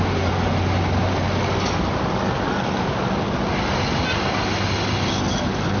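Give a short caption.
Steady low rumble and hum of background noise.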